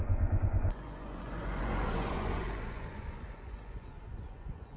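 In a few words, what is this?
motorcycle engine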